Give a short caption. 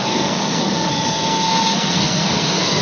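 Jet engines of a JetBlue airliner running at the runway end, a steady whine over a broad rush that grows gradually louder as they spool up toward takeoff power.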